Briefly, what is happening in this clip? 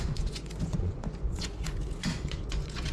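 Fingers picking at and peeling packing tape off a cardboard box: irregular small crackles and scratches.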